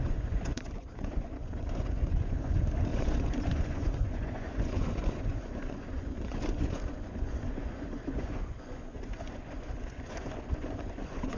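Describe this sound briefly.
Mountain bike rolling fast downhill over a rocky dirt singletrack: tyres crunching over gravel and stones, with the bike rattling and knocking over bumps.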